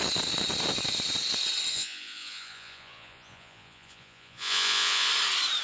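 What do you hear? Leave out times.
Handheld electric power tool cutting wood, in two runs.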